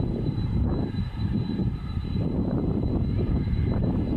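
A jet airliner's engines at takeoff power during its takeoff roll: a low, rough rumble that runs on steadily.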